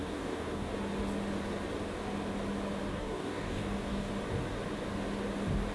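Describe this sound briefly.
Steady background hum and hiss of room noise.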